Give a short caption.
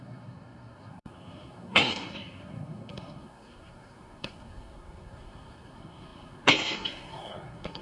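A BMX bike hitting a steel light-pole jam over and over.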